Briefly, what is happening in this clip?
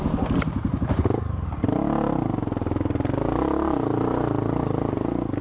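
Honda CRF250F's single-cylinder four-stroke engine running under load on a rough dirt trail.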